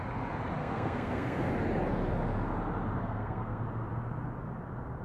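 A road vehicle passing on the street. Its noise swells to a peak about two seconds in and then fades, over a steady low hum.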